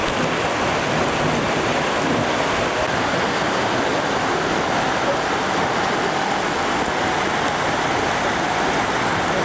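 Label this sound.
rain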